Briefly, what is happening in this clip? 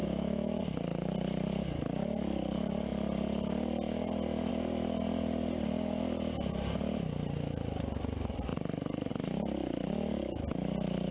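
Yamaha dirt bike engine running hard under throttle. Its pitch drops and climbs again several times as the throttle is eased and reopened.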